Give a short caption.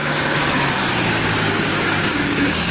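Engine of a small tracked rice-hauling carrier running steadily as it crawls along, loaded with sacks of rice; its pitch shifts a little a few times.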